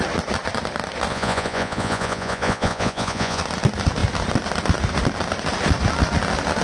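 Vedikkettu temple-festival fireworks going off in a rapid, unbroken barrage of firecracker bangs and crackling, with shells bursting in showers of sparks overhead.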